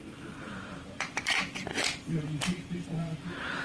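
A few sharp clicks and light scrapes from a SOG PowerPlay multi-tool being handled in its friction-fit sheath, the tool and sheath knocking against each other.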